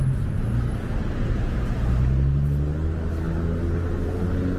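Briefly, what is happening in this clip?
Street traffic: a steady rumble of motor vehicle engines passing.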